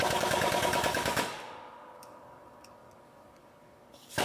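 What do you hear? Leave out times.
Hydraulic shop press being pumped in short goes while it presses the 3-4 synchronizer hub onto a T56 transmission main shaft's splines: a few single sharp metallic clicks.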